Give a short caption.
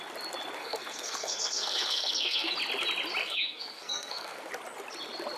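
Chopped onions sizzling faintly in oil in a nonstick frying pan.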